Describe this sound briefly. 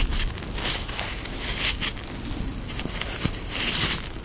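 White rubber gloves rubbing and crinkling as gloved fingers and hands work close to the microphone.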